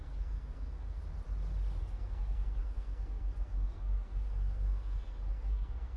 all the mornings of the ... - mar 26 2013 tue
Maribor, Slovenia, 26 March 2013